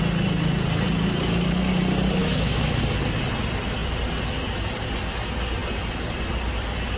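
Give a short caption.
Street traffic.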